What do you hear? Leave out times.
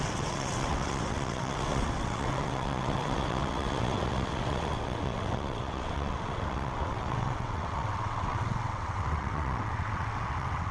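Can-Am Spyder RS-S three-wheeled motorcycle's engine running under way, mixed with a steady deep rumble of wind buffeting the rider-mounted camera's microphone.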